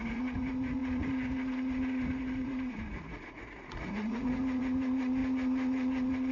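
Battery-powered blender motor running in two pulses of about three seconds each: it whirs up to speed, holds a steady pitch, then winds down as it purées chopped lemongrass, onion, tomato and chillies in water.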